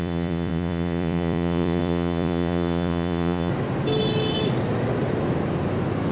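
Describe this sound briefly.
Dense motorbike and scooter traffic.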